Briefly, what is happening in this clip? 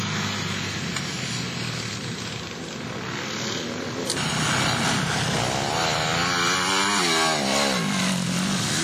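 Pit bike engines revving hard as the bikes ride the dirt track, their pitch rising and falling repeatedly as they accelerate and back off, with more than one bike heard at once at times.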